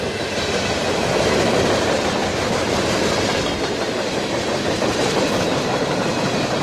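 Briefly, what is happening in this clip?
Freight cars of a mixed freight train rolling past close by, steel wheels clattering over the rails in a steady rumble.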